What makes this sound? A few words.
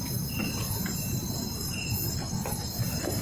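cricket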